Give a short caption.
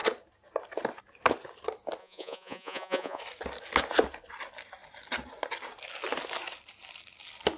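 Plastic packaging crinkling and tearing and a cardboard box being handled as a keyboard is unpacked, with many sharp clicks and knocks of the parts being handled and set down on the desk. The sound cuts to silence abruptly a few times.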